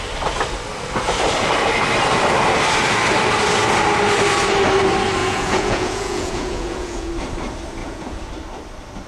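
Shizuoka Railway 1000 series electric train passing close by: it swells to its loudest two and a half to four and a half seconds in, with wheels clacking over rail joints and a whine that slides slightly down in pitch, then fades away.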